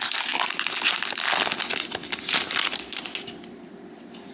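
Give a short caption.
Plastic-foil Lorcana booster pack wrapper being torn open and crinkled in the hands.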